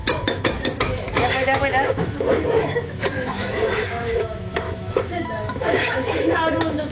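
Onions and spices frying in a pot on a gas hob, stirred with a spatula that clicks and scrapes against the pan over a steady sizzle, as ground spices are added for a curry.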